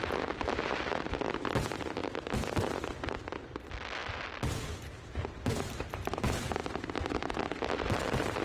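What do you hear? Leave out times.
Fireworks display: aerial shells and ground-fired comets going off in rapid, overlapping volleys of bangs and crackle.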